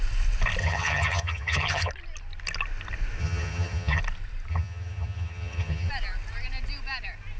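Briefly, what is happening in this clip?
Ocean waves and water sloshing and splashing around a GoPro held at the surface in the surf, with the camera dipping into and out of the water. The noise surges and fades unevenly, broken by a few sharp knocks.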